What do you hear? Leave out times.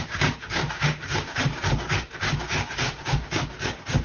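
Onion being rubbed up and down a stainless steel box grater.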